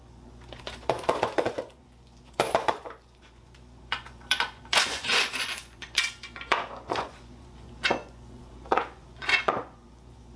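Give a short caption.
Cordless impact driver run in repeated short bursts with pauses between, rattling as it backs out the bolts of the clasps that hold the outer rim to a wood-spoke wheel.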